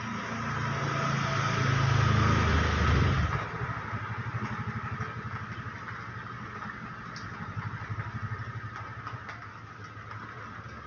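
A motor vehicle engine driving past: it grows louder to a peak about three seconds in, then drops to a weaker pulsing rumble, and an engine rises again near the end.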